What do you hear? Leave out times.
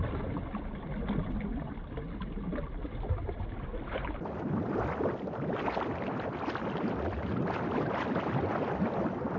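Steady rushing, bubbling water noise, like underwater or aquarium ambience.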